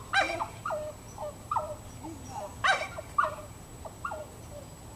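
Kromfohrländer barking excitedly, a run of about ten short, high barks and yips that stops about four seconds in.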